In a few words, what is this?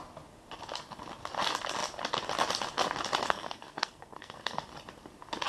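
plastic bag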